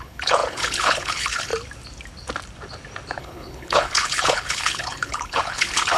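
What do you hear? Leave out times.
Stream water splashing and sloshing as hands rinse prawns in a woven bamboo basket dipped in the water.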